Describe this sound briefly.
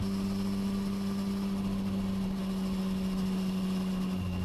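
Triumph Speed Triple 1050's inline three-cylinder engine running at a steady speed on the highway, a held, even engine note with wind and road noise.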